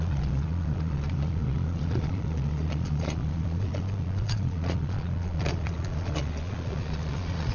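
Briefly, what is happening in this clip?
Vehicle engine running at a steady low drone, heard from inside the cab while driving on a rough, rutted dirt road, with frequent small clicks and rattles from the cab over the bumps.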